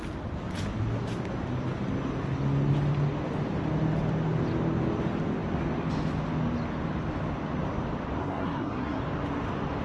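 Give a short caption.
Road traffic: a motor vehicle passing on the adjacent road.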